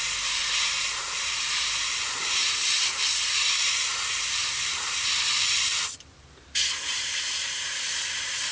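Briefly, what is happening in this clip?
Airbrush spraying paint, a steady hiss of air and paint that cuts off for short pauses several times between passes.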